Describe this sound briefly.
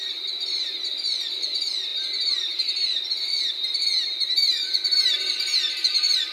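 Manipulated field recording.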